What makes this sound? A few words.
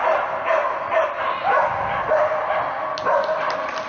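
dog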